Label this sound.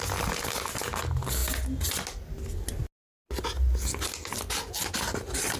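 paper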